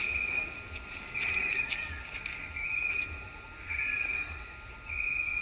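A high, even chirping call from an animal, each call about half a second long, repeated steadily about once a second, with a faint low background hum.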